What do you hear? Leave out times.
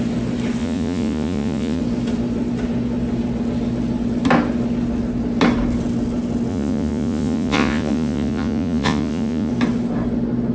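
Food sizzling on a Blackstone 22-inch E-Series electric griddle, with a steady low hum underneath. About a dozen sharp, irregular metal clicks of the cooking utensils striking the griddle top cut through it.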